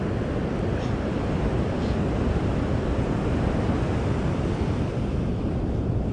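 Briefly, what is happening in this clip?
Ocean surf washing up on a sandy beach, a steady rush with no breaks, mixed with wind buffeting the microphone.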